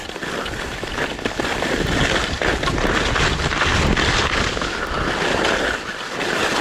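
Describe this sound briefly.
Skis scraping and hissing over snow on a downhill run, rising and falling with the turns, with wind buffeting the microphone.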